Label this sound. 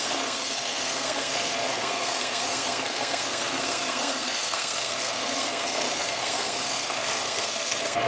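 belt sander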